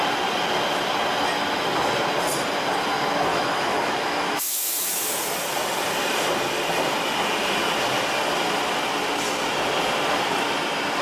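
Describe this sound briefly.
Electric multiple-unit trains running through a station: a West Midlands Railway Class 323 moving along the platform.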